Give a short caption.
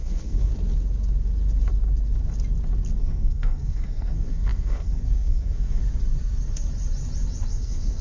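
Steady low rumble inside a Tata Tiago hatchback's cabin as it rolls slowly over a rough brick-paved lane.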